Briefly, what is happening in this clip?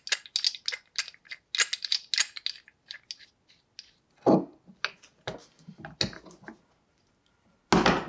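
Metal clicks and clanks of an antique Whitman & Barnes monkey wrench being handled and worked by hand.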